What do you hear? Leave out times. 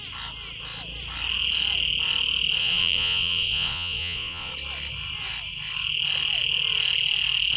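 A frog chorus in a freshly rain-flooded pool.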